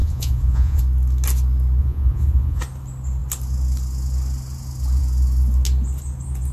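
Duct tape being pulled off the roll and wrapped around a paintbrush handle and broom handle: scattered sharp crackles as it sticks, and a drawn-out peeling hiss from about three and a half seconds in, over a steady low rumble.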